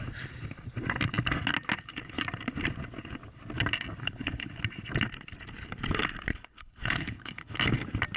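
Footsteps through long grass, with clothing and hands brushing against a body-worn camera: irregular rustles, scuffs and thumps.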